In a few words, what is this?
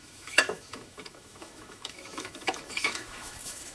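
metal tools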